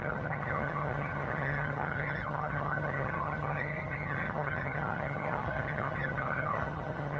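A distant amateur radio operator's voice comes in over HF single-sideband through the Kenwood TS-480HX mobile radio's speaker. It sounds thin and telephone-like, over the steady road and engine rumble inside the truck cab. Just before the end, the driver's own voice begins.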